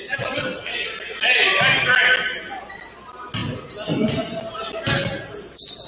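A basketball being dribbled on a hardwood gym floor, echoing in the hall, with short high sneaker squeaks and players' indistinct shouts in between.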